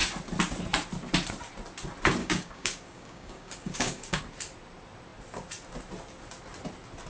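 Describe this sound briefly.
A cat's paws scrabbling and patting on the carpet as it chases and pounces on a laser dot: irregular clusters of short scratchy taps with brief pauses between.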